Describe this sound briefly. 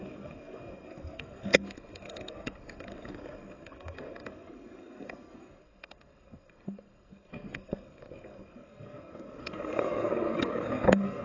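Underwater sound picked up by a camera below the surface.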